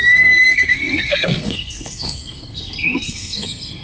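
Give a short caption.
A horse neighing: one loud whinny that starts high and wavers as it falls.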